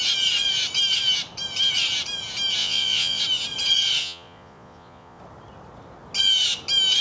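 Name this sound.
bird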